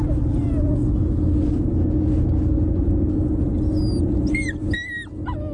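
Golden Doodle puppy whimpering in short falling cries, then giving a few louder, high-pitched yelps about four to four and a half seconds in, over a steady low rumble.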